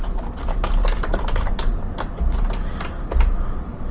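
Typing on a computer keyboard: irregular, quick keystroke clicks over a low steady hum.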